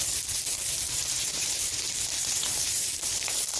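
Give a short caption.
Bacon-and-egg jaffles cooking in cast-iron jaffle irons on campfire coals: a steady high sizzle of bacon frying against the hot iron, with occasional sharp pops.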